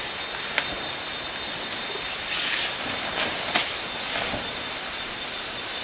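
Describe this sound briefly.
Forest insects calling in one steady, high-pitched tone, with scattered light clicks and knocks.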